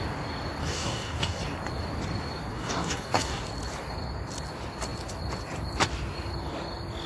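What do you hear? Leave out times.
Insects chirping in a steady, high-pitched pulse.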